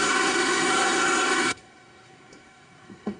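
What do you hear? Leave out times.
Router table spinning a 3/8 inch dovetail bit: a steady high motor whine with the hiss of the bit cutting MDF as pieces are fed through.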